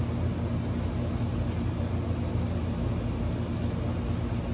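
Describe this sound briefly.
A steady low mechanical hum over an even rushing noise.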